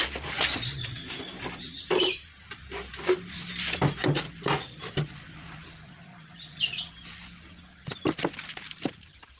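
Plywood speaker-box panels knocking and clattering against each other and a wooden workbench as they are picked up and held together. A few sharp knocks, loudest about four to five seconds in, with more near the end.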